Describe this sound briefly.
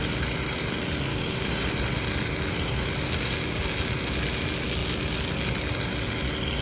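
Soft-wash spray of sodium hypochlorite and soap roof-wash mix, fed by a 7-gallon-per-minute pump, hissing steadily as the stream lands on asphalt shingles.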